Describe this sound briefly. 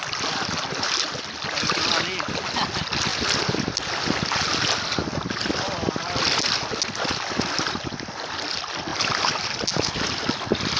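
Water splashing and sloshing as several people wade through shallow lake water, with wind rumbling on the microphone.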